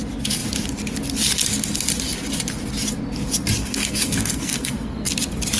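Baking parchment crinkling and filo pastry rustling under hands pressing a rolled börek into a glass dish: a string of small irregular crackles over a low steady hum.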